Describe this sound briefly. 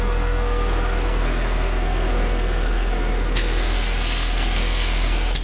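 Scania R truck's diesel engine running steadily, heard from inside the cab.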